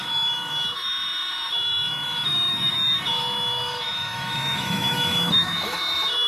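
An RC model ambulance's sound module (Beier USM-RC-2) plays a German two-tone Martinshorn through its small speaker, the two tones alternating about every three quarters of a second. Under it there is a low rumble from the model driving, which swells briefly near the end as it passes close.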